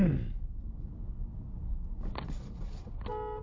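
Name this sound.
car horn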